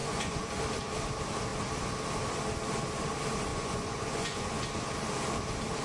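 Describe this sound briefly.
Air compressors running steadily, a loud even machine drone with a steady multi-tone whine.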